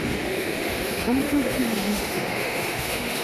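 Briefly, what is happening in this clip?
Steady low outdoor rumble, with faint low voice sounds a few times.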